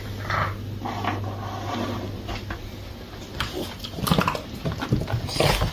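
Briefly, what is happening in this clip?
Cavalier King Charles spaniel whining briefly a few times.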